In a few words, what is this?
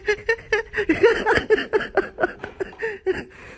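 human voice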